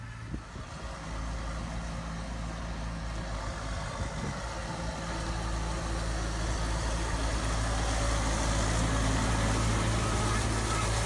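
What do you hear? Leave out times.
Tractor engine running steadily as it pulls a cotton-stalk pulling machine.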